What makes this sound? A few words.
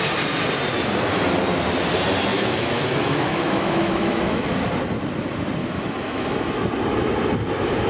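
jet airliner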